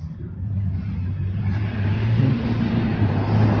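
A motor vehicle passing: a low engine hum comes in about half a second in, with a rushing tyre-and-road noise that builds and is loudest near the end.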